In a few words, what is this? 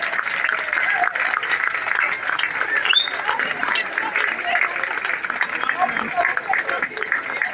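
crowd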